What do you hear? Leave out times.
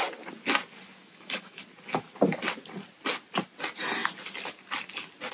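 Close-up eating sounds of a person eating very hot noodle soup.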